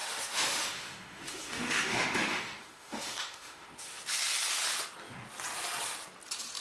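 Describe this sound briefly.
Single-edge razor blade scraping and trimming the glass cloth and resin along the edges of a fiberglassed RC airplane wing panel.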